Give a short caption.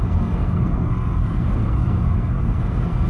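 Steady low rumble of a car driving, heard from inside the cabin: tyre noise on rough asphalt mixed with the engine, holding even throughout.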